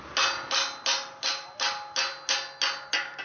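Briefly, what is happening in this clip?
Hammer striking a steel pin into a steel holding plate: one blow.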